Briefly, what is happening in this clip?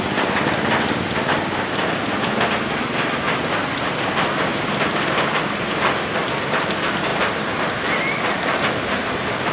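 Heavy rain pouring down steadily onto a wet, water-covered street.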